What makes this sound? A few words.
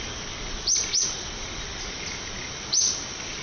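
bird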